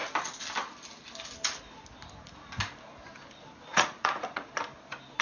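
Scattered clicks and light knocks of hand tools being handled in a plastic tool case: an adjustable wrench and small parts clicking against the moulded plastic trays, with a sharper knock about four seconds in.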